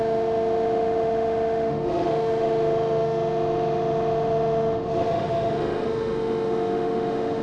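Carolina Hurricanes' arena goal horn: a loud air horn holding one long, steady chord, dipping slightly about one and a half and four and a half seconds in.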